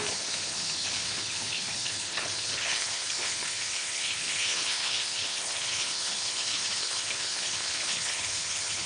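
Two whole climbing perch (Anabas testudineus) frying in hot oil in a nonstick pan, a steady sizzle, with one faint click about two seconds in.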